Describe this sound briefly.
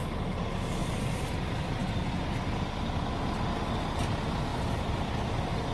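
Scania R490's 13-litre six-cylinder diesel engine idling steadily, heard from inside the truck cab.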